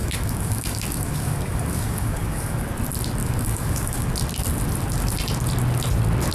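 Liquid pouring from a plastic jerry can, splashing and dripping with scattered spatters over a steady low background. There is a single knock about five and a half seconds in.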